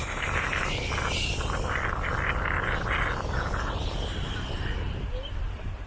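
Small waves breaking and washing up a sandy beach, over a steady low rumble.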